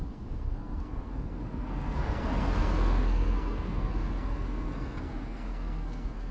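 A small car passing close from behind and driving on up the road: engine and tyre noise swelling to its loudest about two and a half seconds in, then slowly fading. Low wind rumble on the microphone underneath.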